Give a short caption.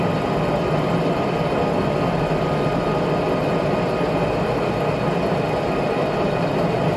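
Metal lathe running.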